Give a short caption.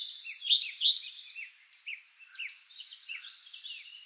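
Woodland birdsong.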